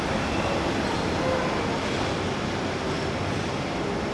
recording of the courtyard during daytime, before b. viola`s "reflections" exhibition opening may 11th 2012. 2 x neumann km 184 + sounddevice 722 @ villa panza, varese.
11 May 2012, 12:13